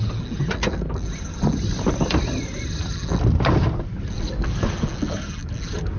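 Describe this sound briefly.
Wind rumbling on the microphone aboard a small open boat at sea.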